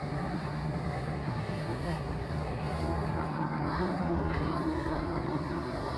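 The 1987 Cadillac Allante's 4.1-litre V8 idling steadily just after starting, after sitting unused for a while. It started right up on a fresh tune-up.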